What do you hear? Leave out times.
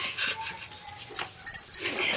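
Crackling and sharp clicks from a wood fire burning in a clay stove.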